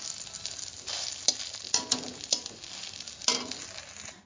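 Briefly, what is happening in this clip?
A patishapta (rolled rice-flour crepe) frying and sizzling in a metal wok, with a steel spatula scraping and tapping the pan several times.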